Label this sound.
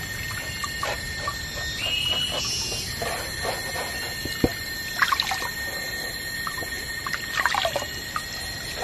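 gold panning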